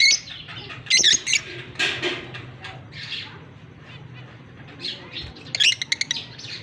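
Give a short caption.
A flock of African lovebirds chirping and squawking: many short, sharp, high-pitched calls at irregular intervals, some loud, with wings flapping now and then. A low steady hum runs underneath.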